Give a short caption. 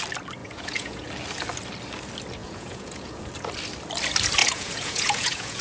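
A plastic gold pan of gravel being dipped and swirled in a tub of muddy water, with water sloshing and pouring off the pan's edge and a few light clicks. It comes in two spells.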